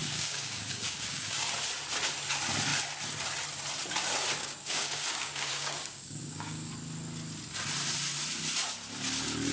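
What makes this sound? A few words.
aluminium foil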